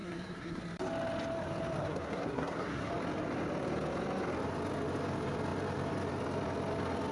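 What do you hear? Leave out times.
Ford 5610S diesel tractor running steadily with a high whine as it drags a box blade across gravel.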